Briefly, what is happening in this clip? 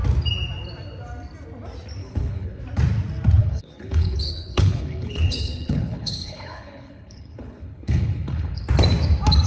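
Indoor volleyball play on a hardwood gym court: repeated thuds of the ball being struck and hitting the floor, short high sneaker squeaks, and players' voices calling out, echoing in the gym.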